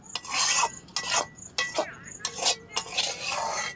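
Metal spatula scraping thick mushroom curry out of a black kadai in about five rough strokes, with a few sharp clicks of metal striking the pan.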